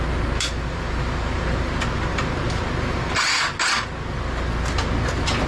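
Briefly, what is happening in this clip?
A cordless power saw switched on in short bursts.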